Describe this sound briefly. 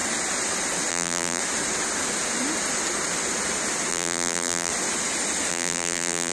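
Steady rushing of water falling over a small waterfall.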